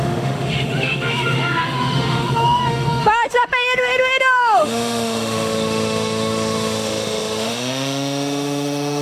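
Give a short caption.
Portable fire pump's engine running hard during a fire-sport attack, pumping water through the hoses.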